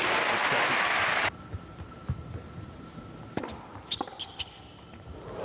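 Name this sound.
tennis match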